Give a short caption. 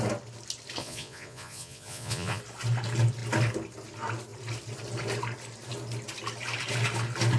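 Kitchen tap running into a stainless-steel sink while dishes are rinsed under the stream.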